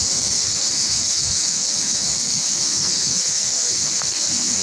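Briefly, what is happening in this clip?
Steady high-pitched hiss that holds level and does not change throughout.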